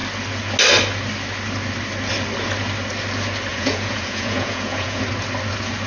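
Sugar syrup bubbling in a steel karahi over a gas flame, with a steady low hum underneath. A sharp clack of a utensil about half a second in, and two faint knocks later.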